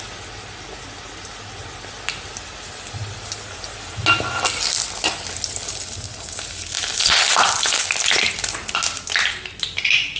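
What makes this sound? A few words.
deep frying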